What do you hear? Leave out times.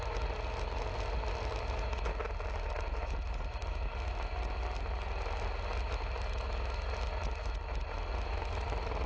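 Coleman mini bike's small single-cylinder engine running as it is ridden along, its pitch rising and falling a little with speed.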